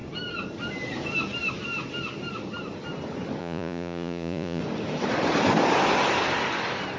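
Gulls calling, a quick run of short, repeated cries over steady surf during the first few seconds. Then a wave breaks and washes in, swelling about five seconds in and fading away near the end.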